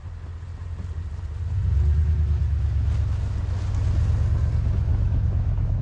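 Toyota Tundra pickup's V8 engine running as the truck drives slowly through snow and past close by, growing louder about one and a half seconds in and easing off near the end.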